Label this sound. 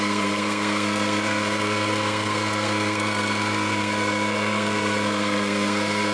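tractor engine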